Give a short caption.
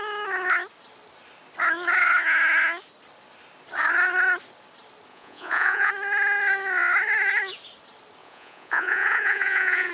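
European wildcat yowling.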